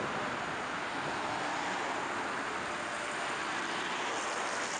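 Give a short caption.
Busy highway traffic, cars and trucks passing one after another close by, a continuous rush of tyre and engine noise that swells several times as nearer vehicles go by.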